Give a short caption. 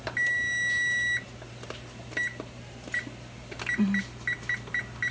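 Kenmore range's oven control panel beeping as the kitchen timer is set to 10 minutes.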